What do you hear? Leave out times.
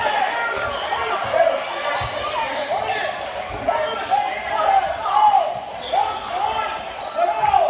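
Basketball game in a school gym.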